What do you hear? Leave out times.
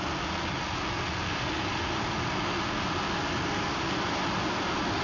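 Aerojet Rocketdyne RS-25 liquid-hydrogen/liquid-oxygen rocket engine firing on a test stand.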